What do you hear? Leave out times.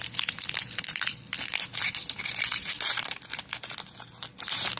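Foil wrapper of a Pokémon TCG Darkness Ablaze booster pack crinkling and tearing as it is ripped open by hand.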